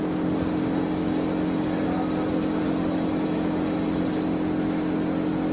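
Plywood veneer assembling (paving) machine running with a steady low motor hum under even machine noise.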